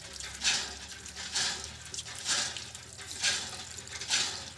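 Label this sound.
hand pump water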